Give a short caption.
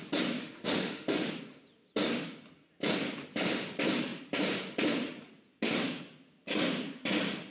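School drum corps snare drums beating a marching cadence.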